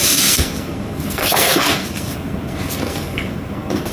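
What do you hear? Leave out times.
Cardboard rubbing and scraping as a graphics-card box is pulled up out of a larger shipping carton.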